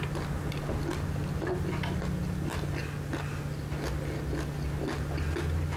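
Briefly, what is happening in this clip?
Close-miked chewing and crunching of crispy deep-fried pork belly (lechon kawali).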